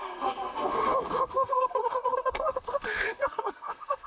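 A person's breathless, excited laughter: a quick string of short high-pitched bursts, several a second.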